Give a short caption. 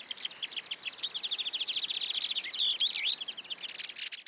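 Yellow-eyed babblers singing. First comes a long run of rapid, chattering notes over a background hiss.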